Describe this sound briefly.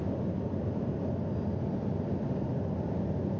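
Steady drone of a high-wing light aircraft's engine and propeller heard from inside the cabin.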